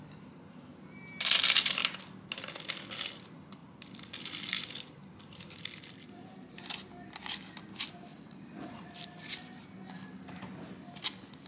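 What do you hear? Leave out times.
Silicone spatula spreading and pressing buttered digestive-biscuit crumbs into a loaf tin lined with baking paper.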